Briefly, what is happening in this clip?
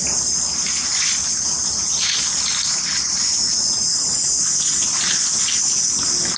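Steady high-pitched insect chorus, like crickets or cicadas.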